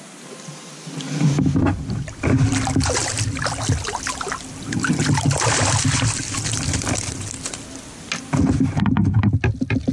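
Water sloshing and irregular knocks and clatter of gear against a plastic kayak as a hooked trout is brought alongside and netted, after a quiet first second or so.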